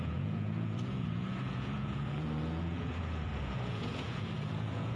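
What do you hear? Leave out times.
GE CC 201 diesel-electric locomotive's engine running with a low, steady drone as the train moves off along the line.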